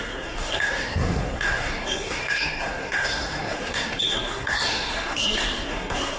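Celluloid-type table tennis ball knocking off rackets and bouncing on the table during rallies: a quick, irregular string of sharp pings about every half second, echoing slightly in a large hall.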